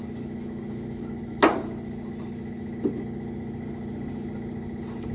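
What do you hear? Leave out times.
An engine running steadily with a low, even hum, with four sharp knocks over it.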